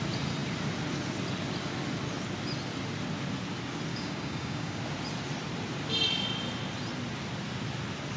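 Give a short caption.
Steady low outdoor background rumble, with a few short high chirps scattered through it.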